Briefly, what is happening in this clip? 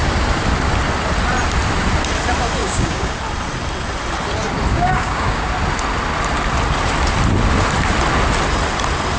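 Outdoor road traffic: a steady wash of cars passing, with indistinct voices in the background.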